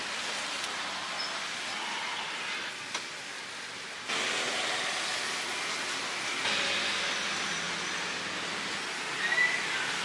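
Skewered chicken sizzling on a street-cart grill: a steady, rain-like hiss of fat spitting on the heat, with one sharp tick about three seconds in.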